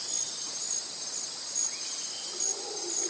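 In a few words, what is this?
insects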